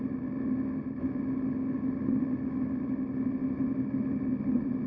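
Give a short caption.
Triumph Tiger 800 XC's three-cylinder engine running steadily on board at a gentle cruise, its pitch rising and falling a little.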